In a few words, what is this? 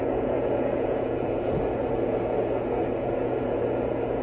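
faucet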